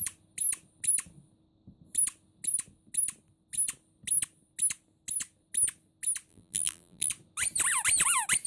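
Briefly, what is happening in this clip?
Rubber starfish squeaky toy squeezed by hand.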